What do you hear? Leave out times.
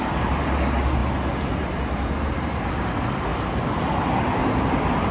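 City street ambience.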